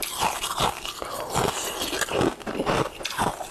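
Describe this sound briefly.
Close-miked biting and crunching of pink translucent candy, with many sharp, irregular crunches as it is chewed.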